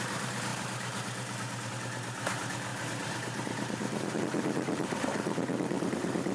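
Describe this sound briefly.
Kawasaki Vulcan 1600 Nomad's V-twin engine, just started, dropping from a brief higher rev into a steady idle.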